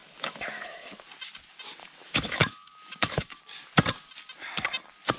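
A hand rake strikes and scrapes into dry, stony soil and grass in a string of sharp knocks. A faint steady beep, typical of a metal detector sounding on a target, runs through the second half.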